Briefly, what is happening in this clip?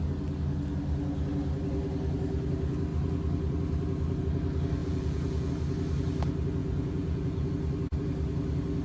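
Third-generation Chevrolet Camaro idling steadily, its low, even exhaust note heard close to the tailpipe.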